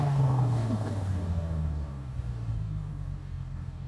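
Volkswagen Golf R32's 3.2-litre VR6 engine through a Milltek full exhaust, settling back to idle after a rev. The low note dips slightly in the first second, then holds steady while slowly getting quieter.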